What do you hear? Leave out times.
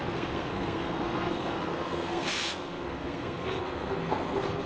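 Indiana Harbor Belt end-cab diesel switcher locomotives running slowly by with a steady engine drone and the click of wheels over rail joints.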